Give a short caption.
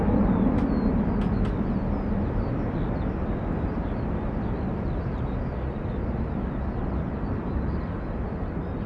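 Airbus A330 twin-jet climbing away after takeoff: a broad jet-engine rumble that fades slowly as the aircraft recedes. Faint high chirps run over it.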